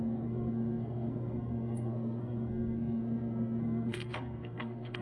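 Quick light metallic clicks and clinks from about three and a half seconds in, as a metal oil cooler and its hose fitting are handled and seated against an engine block. A steady low hum runs underneath throughout.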